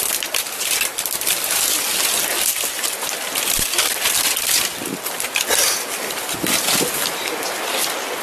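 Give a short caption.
Small fire of dry twigs crackling, with scattered sharp snaps of dry sticks.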